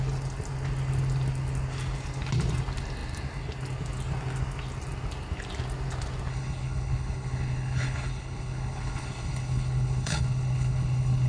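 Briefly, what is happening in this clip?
Samgyetang broth simmering in an earthenware pot, with light liquid bubbling over a steady low hum.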